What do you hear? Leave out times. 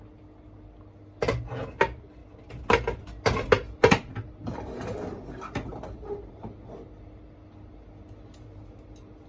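Kitchen work.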